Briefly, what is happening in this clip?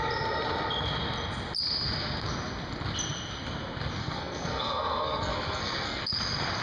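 A basketball game in a gym: a ball bouncing on the hardwood floor, with players' voices calling out across the court.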